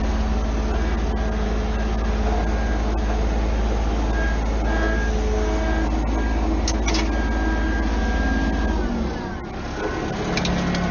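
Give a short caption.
Diesel engine of a John Deere F1145 front-mount mower running steadily under way, heard from inside its enclosed cab, a little loud in there.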